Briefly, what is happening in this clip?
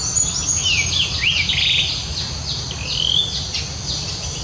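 Outdoor ambience of birds chirping in short calls and quick falling whistles, many times over, above a faint steady insect drone and a low steady rumble.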